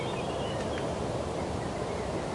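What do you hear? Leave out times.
Steady low rumble of outdoor background noise.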